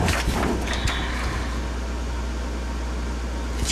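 Sheets of paper being handled and slid across the table: soft rustles in the first second, then a short bright swish of paper near the end, over a low steady hum.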